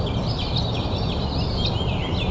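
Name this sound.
birds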